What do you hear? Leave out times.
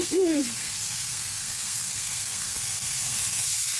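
Overheated cooking oil sizzling steadily in a frying pan.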